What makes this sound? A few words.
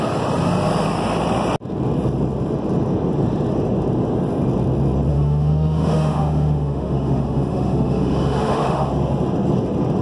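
road traffic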